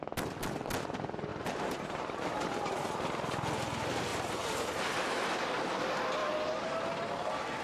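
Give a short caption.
Stunt vehicles speed past with a fast even pulsing.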